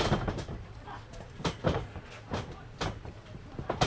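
A few faint, sharp knocks and thuds, spaced unevenly over about four seconds against a quiet background.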